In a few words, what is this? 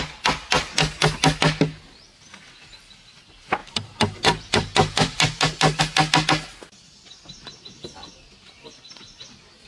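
hammer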